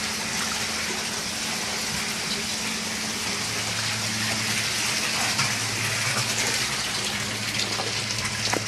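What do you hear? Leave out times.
Water pouring steadily from a PVC return pipe into an aquaponics fish tank, splashing onto the water surface, over a steady low electric hum from the system's water pump.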